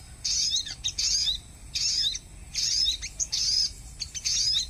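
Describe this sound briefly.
Bird-trapping lure call played from a speaker.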